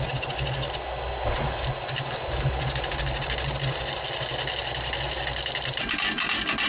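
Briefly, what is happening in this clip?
Metal band clamps on an aircraft avionics extract fan being unfastened with hand tools.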